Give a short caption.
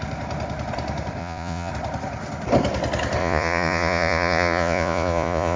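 A concrete mixer-loader's engine runs steadily with a fast, dense chugging beat.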